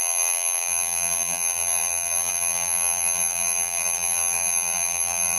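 Twin-bell mechanical alarm clock ringing, a loud, steady, high metallic ring without a break.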